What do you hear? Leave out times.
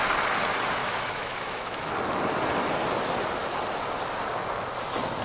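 Small waves washing onto a rocky, shallow shore.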